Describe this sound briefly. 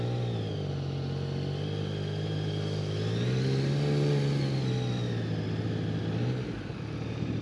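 Yamaha Niken's three-cylinder engine running at low speed as the bike creeps along.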